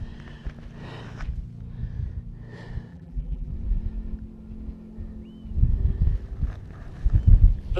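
A steady low engine hum that stops about six seconds in, then wind buffeting the microphone in heavy gusts toward the end.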